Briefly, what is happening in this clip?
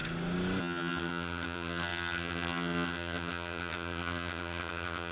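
Porsche engine heard from inside the cabin, accelerating with its pitch climbing steadily.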